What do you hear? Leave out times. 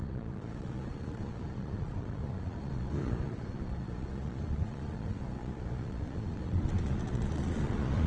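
Road traffic on a city street: an even rumble of passing vehicles.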